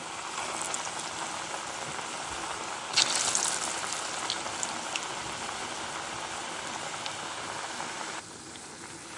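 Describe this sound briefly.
Potato lachha pakoras deep-frying in hot oil in a kadhai: a steady bubbling sizzle.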